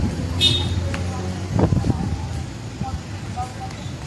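Street ambience: a vehicle engine runs low and steady for about the first two seconds, then fades. Background voices of people are heard, with a brief high chirp about half a second in.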